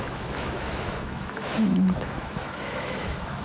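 A woman's brief hum or murmured syllable about one and a half seconds in, over faint background noise.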